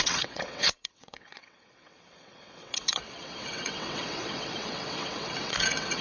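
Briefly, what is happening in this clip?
Scattered small clicks and handling noises from fingers and tools working at a fly-tying vise, over a steady faint hiss.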